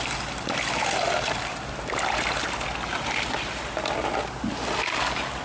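Boots wading through shallow icy water, with thin lake ice cracking and breaking up in a few sharp cracks about a second apart, and water sloshing between them.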